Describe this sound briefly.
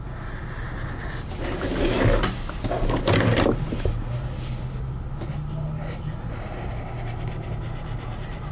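Handling noise from a spiral-bound sketchbook being turned and slid on a desk.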